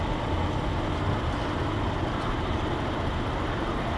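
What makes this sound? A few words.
car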